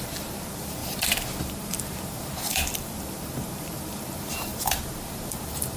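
Charred tomatillos set one by one into a stone molcajete, each landing with a short knock against the stone; four knocks in all, the third the loudest.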